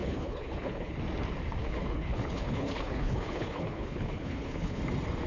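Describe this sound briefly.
Mountain bike descending a fast dirt downhill trail: wind rushing over the action camera's microphone mixed with tyre and frame rattle from the trail.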